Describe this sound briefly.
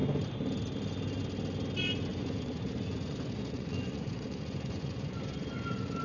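Steady engine and road noise of a moving car heard from inside the cabin.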